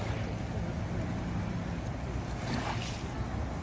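Wind rumbling on the microphone over river water lapping at the bank, with brief louder gusts just after the start and again a little before three seconds in.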